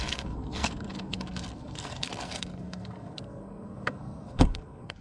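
Plastic soft-bait packages crinkling and rustling as a tackle bag in a bass boat's storage compartment is rummaged through, over a low steady hum. Then the carpeted compartment lid shuts with one sharp knock near the end.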